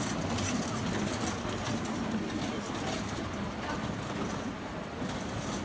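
Small electric kiddie ride-on train running along its track, a steady rumble of wheels on rails that eases off slightly toward the end.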